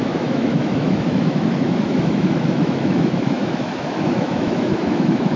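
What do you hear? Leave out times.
Ocean surf, a steady rushing noise, with wind on the microphone.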